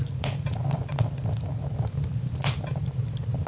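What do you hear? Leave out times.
Wood fire crackling, with irregular sharp pops and snaps, a few of them louder, over a steady low hum.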